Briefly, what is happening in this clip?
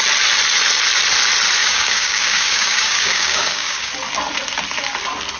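Hot oil sizzling loudly in a small steel kadai where freshly added green chillies and coriander leaves are frying with dried red chillies.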